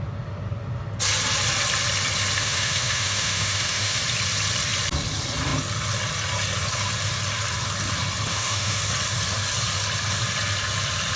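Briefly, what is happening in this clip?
Meat frying in hot oil in a pot, a steady sizzle stirred with a silicone spatula, over a steady low hum.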